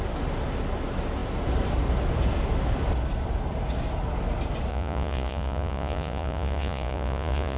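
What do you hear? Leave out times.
Class 33 diesel locomotive 33109's Sulzer eight-cylinder engine running with a deep, steady throb.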